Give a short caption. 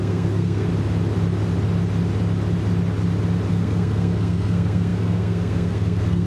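Motorboat engine running steadily at speed over a rushing of water and hull noise.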